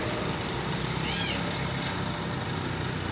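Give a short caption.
Steady rumble of road traffic and a vehicle engine running.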